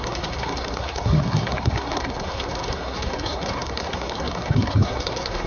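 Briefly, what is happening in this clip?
Water pouring steadily from the burst outlet of a plastic water tank and splashing onto the ground. The owner puts the burst tap down to frozen water.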